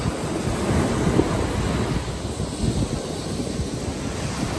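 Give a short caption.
Ocean surf breaking and washing up a sandy beach in repeated swells, with wind buffeting the microphone.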